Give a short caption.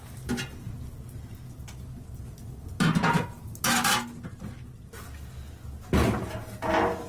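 An animal calling.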